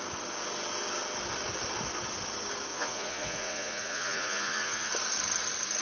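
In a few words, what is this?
electric fan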